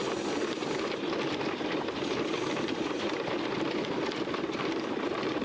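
Bajaj Pulsar 150 motorcycle's single-cylinder engine running steadily while riding along a rough, stony dirt track: a steady drone under a dense hiss.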